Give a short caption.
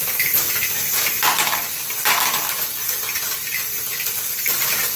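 LEGO Great Ball Contraption stepper module running: a steady motor whir under irregular clicks and clacks as the marbles knock against each other and against the plastic steps and hopper.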